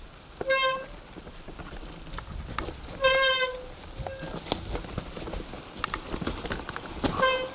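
Mountain bike brakes squealing in three short, steady-pitched honks, the middle one longest, as the bike runs down a rough, rocky trail. Between them the bike rattles and clicks over rocks.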